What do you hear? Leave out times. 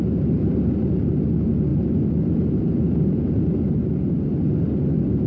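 Jet airliner cabin noise during the climb after takeoff: a steady, loud drone of the engines and rushing air, heard from inside the cabin.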